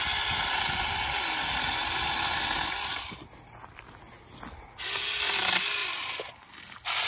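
Saker 4-inch cordless 20 V mini electric chainsaw running and cutting through small pine trunks in three runs. The first lasts about three seconds, a shorter one comes about five seconds in, and a third starts near the end. During the cuts the motor's pitch dips and rises.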